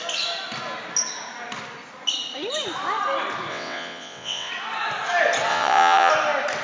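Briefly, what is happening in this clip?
Basketball game in a large gym: a ball bouncing on the hardwood floor amid shouting voices of players and spectators, the voices swelling louder at several points.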